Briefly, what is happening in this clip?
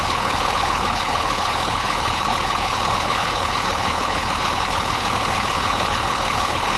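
Scania coach's rear-mounted diesel engine idling steadily with the engine hatch open, with a steady whine over its running.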